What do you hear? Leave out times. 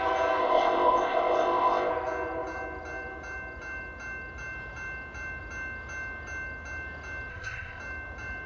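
Multi-chime air horn of Canadian Pacific diesel locomotive 4407 sounding the grade-crossing signal as the train approaches: two long blasts, a short one, and a long one.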